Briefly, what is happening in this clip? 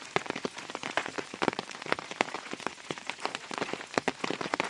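Rain falling on a surface.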